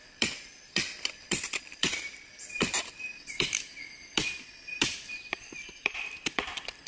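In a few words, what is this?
wood chopping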